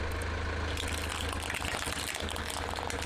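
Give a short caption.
Car engine idling with a steady low rumble while something is crushed under a tyre, giving repeated bursts of crackling and crunching.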